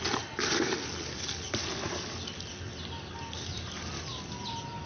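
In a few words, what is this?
rooster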